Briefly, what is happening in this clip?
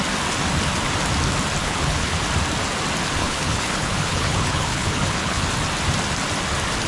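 Steady rain heard through a window.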